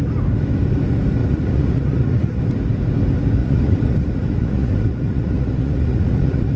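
Steady cabin noise inside a Boeing 737-800 descending to land: a low rumble of its CFM56-7B turbofan engines and rushing airflow, with a faint steady whine over it.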